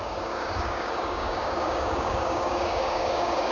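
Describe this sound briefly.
Drilling rig machinery running: a steady mechanical rumble and hiss that grows gradually louder.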